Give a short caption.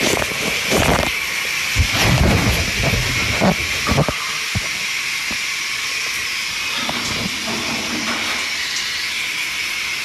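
Shower water spraying, a steady hiss.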